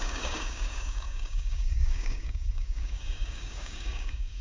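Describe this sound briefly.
Wind buffeting a pole-mounted GoPro action camera, with the rush of a snowboard sliding over packed snow while riding downhill.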